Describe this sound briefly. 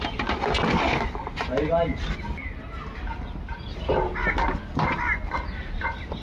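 Chickens clucking and calling, mixed with people's voices, over a low steady rumble.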